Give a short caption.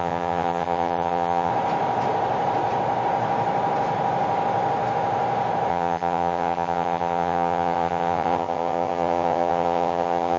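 Extrusion laminating line running: a steady mechanical drone of motors and drives.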